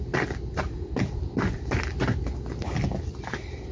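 Footsteps crunching in crusty snow: a series of short, sharp crunches, about two a second.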